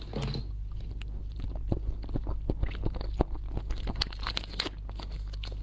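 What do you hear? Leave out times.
Close-miked eating sounds: jelly squeezed from a plastic stick pouch into the mouth and chewed, with many small sharp clicks and crinkles of mouth and packaging throughout.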